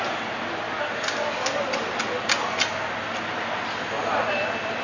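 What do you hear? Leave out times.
Busy work-floor background of indistinct voices and a steady hum.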